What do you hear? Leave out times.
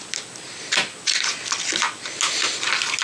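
Small plastic action figure tapped, knocked and scraped against a wooden bed frame.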